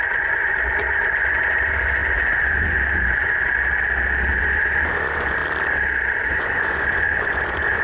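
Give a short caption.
Harley-Davidson V-twin motorcycle engine running steadily as the bike rides along, mixed with steady wind rush on the action camera's microphone.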